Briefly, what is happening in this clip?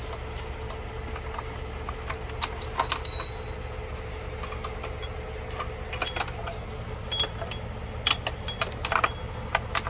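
Log truck's diesel engine idling steadily.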